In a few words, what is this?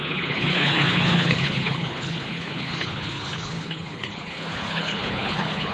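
birds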